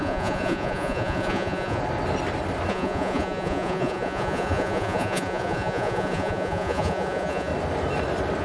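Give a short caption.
Two EMD diesel-electric road-switcher locomotives, a GP-38 and a GP-35, running close by as they pass slowly.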